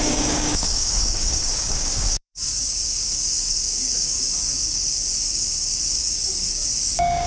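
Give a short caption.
Cicadas droning as a steady high hiss throughout.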